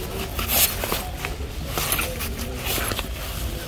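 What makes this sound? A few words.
bag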